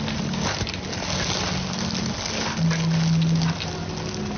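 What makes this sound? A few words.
young animal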